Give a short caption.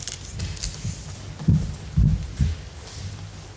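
Footsteps and shuffling on a carpeted wooden platform.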